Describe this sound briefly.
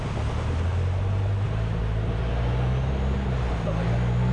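Motorboat engine running steadily, low and loud, under a rush of wind and water.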